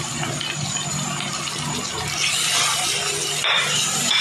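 Oil sizzling in a metal pot as spices and chopped tomatoes fry, then a wooden spoon stirring, knocking sharply against the pot twice near the end.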